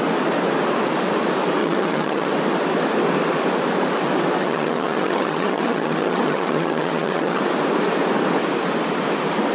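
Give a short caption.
Steady rush of a river flowing over stones.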